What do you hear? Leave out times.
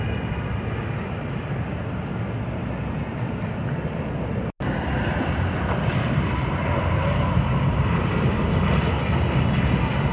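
Steady low rumble of boat motors on the river, with water and wind noise on the microphone.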